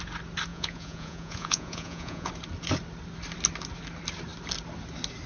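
Hands handling a light fixture and its wiring: scattered small clicks, taps and crinkles, the sharpest about one and a half and three and a half seconds in, over a faint steady hum.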